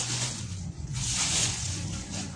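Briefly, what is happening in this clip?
Plastic packaging and bubble wrap crinkling and rustling as it is handled, with many small clicks and crackles.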